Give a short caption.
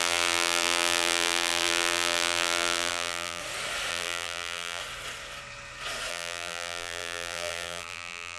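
Radio-controlled model wheel loader working in wet mud: its electric drive and hydraulic pump whine, the pitch rising and falling as it drives and works the bucket, with louder noisy stretches.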